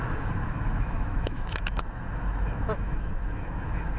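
Car cabin driving noise picked up by a dash cam: a steady low road and engine rumble, with a few sharp clicks between one and a half and two seconds in.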